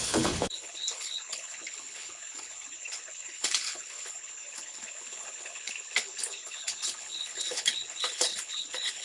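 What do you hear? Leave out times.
Scattered light knocks and clicks.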